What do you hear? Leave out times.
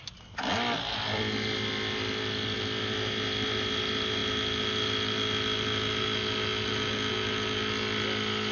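HURST R 521 battery-powered hydraulic rescue ram running.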